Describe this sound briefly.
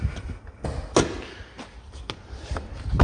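Knocks and clatter of spare car parts being opened up and handled.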